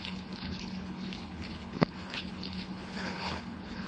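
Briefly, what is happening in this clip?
A small wire whisk stirring finely chopped greens in olive oil in a ceramic bowl.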